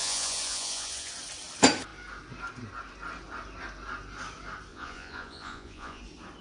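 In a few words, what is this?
sizzling oil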